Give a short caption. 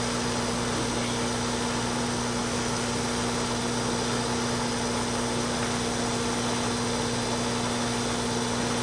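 Steady electrical mains hum over quiet room tone.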